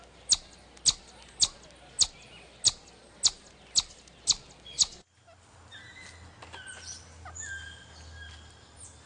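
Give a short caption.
A steady high insect-like hiss with a quick run of short rising calls.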